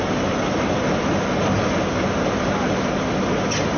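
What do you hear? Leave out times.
DE10 diesel-hydraulic locomotive's V12 diesel engine idling close by, a steady low running noise.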